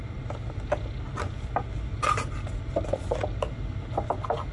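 Small cardboard box of a 1/500 die-cast model airliner handled and turned over in the hands: a scatter of soft scrapes and taps of fingers on cardboard, the loudest a little past one and a half seconds in.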